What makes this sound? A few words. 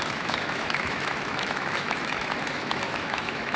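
applause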